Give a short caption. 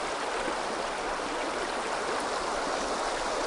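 River water rushing steadily, a constant even noise.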